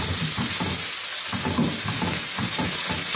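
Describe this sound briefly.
Chopped onions and ginger-garlic paste sizzling in oil in a non-stick frying pan, stirred with a silicone spatula.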